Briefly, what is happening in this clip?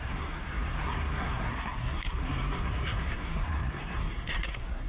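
Wind from the paraglider's flight rushing over the microphone.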